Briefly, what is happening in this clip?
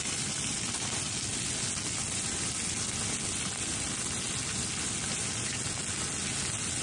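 Beef steaks sizzling on a round black griddle plate.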